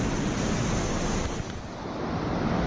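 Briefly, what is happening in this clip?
Whitewater rapids rushing and churning loudly, heard close at water level.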